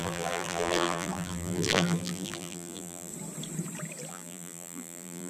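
Water sloshing and splashing as a person wades out into shallow river water, with a few sharper splashes about a half to one and a half seconds in, then quieter.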